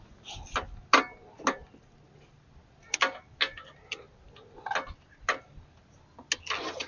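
About ten sharp, unevenly spaced clicks and ticks from hands working a tractor's plastic wiring harness and its zip ties loose.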